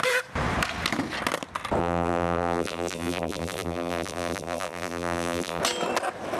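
Skateboard wheels rolling on concrete, with many sharp clacks as the board is popped, hits the ledge and lands.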